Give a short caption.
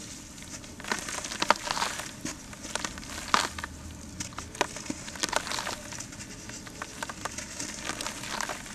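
Lumps of reused set cement crumbled and crushed by hand: dense, irregular gritty crunching and crackling as the chunks break apart.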